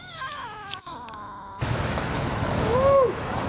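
A cat meowing once, a long wavering call that slides down in pitch and lasts under two seconds. Then it cuts abruptly to steady street and traffic noise, with one short rise-and-fall tone in the middle.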